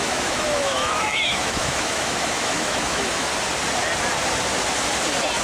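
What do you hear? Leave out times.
Surf breaking on a sandy beach, a steady rush of waves, with faint voices talking nearby.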